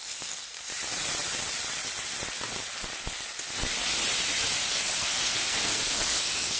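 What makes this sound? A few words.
frying food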